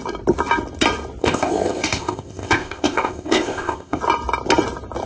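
Jackfruit seeds being dry-roasted in a metal pan and stirred with a wooden spatula: irregular clicks and knocks as the seeds tumble against the pan and each other.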